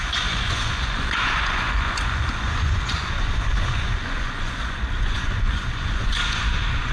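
Hockey skate blades scraping and carving the ice, with wind rumbling over the helmet-mounted camera's microphone. A few short sharp scrapes or clacks stand out, the loudest about one and a half seconds in.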